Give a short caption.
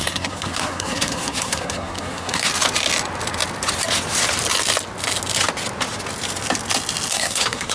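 Foam sound-deadening sheet being peeled off a car door's inner metal panel: irregular tearing and crackling with many small sharp clicks.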